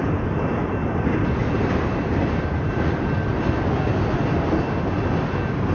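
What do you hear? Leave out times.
Freight train cars (double-stack container cars, a covered hopper and centerbeam lumber flatcars) rolling steadily past close by: a continuous rumble of wheels on rail, with a thin steady high tone above it.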